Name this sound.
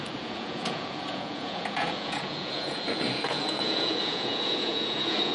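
desoldering pump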